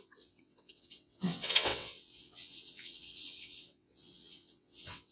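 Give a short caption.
Plastic-gloved hands rubbing wet marinade over a raw whole chicken: repeated crinkling and squelching strokes.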